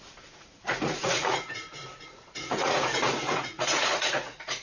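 Rustling and scraping handling noises in three bouts, each about a second long.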